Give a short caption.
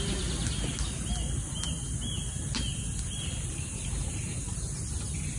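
Rural outdoor ambience.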